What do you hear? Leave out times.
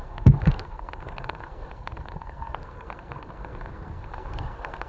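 Rider sliding feet first down a water slide: rushing water along the slide channel with a few sharp knocks.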